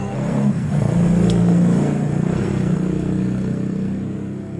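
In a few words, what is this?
vehicle engine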